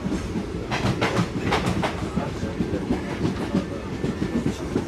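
Moving passenger train heard from inside the carriage: a steady low rumble with wheels clattering over the track, and a few sharper clicks about one to two seconds in.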